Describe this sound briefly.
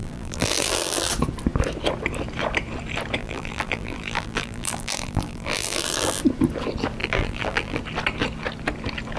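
Close-miked chewing of jjajang ramen noodles, with constant wet mouth clicks. Several loud noodle slurps break in.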